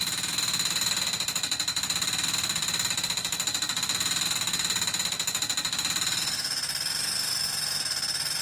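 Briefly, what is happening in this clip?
Hand-wound turret clock being wound with its crank: a few separate clicks and knocks.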